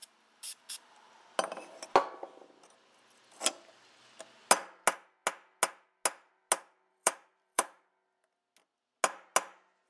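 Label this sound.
hammer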